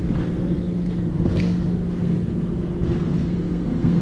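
A boat motor humming steadily at one pitch over a low rumble.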